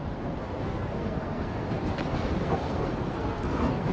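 Ocean water sloshing and lapping right at a waterline camera, with wind on the microphone, and a few small splashes in the second half.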